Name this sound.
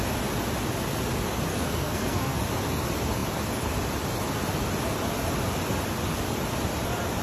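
river rapids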